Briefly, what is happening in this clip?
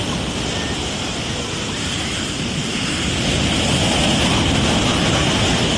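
Rough sea.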